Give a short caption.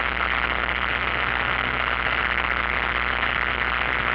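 Steady drone of a single-engine light aircraft's engine and propeller heard from inside the cockpit, with a constant hiss over it and no change in power.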